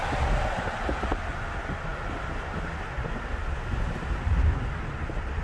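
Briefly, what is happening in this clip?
Wind buffeting the microphone from a moving car, over steady road and tyre noise.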